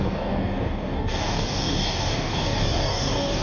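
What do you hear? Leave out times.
Heavy-duty tow trucks' diesel engines running steadily, a deep rumble with a wavering drone.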